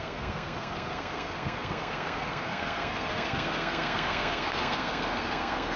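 Jeep Wrangler running, a steady low rumble and hiss that grows slowly louder, with a few faint ticks.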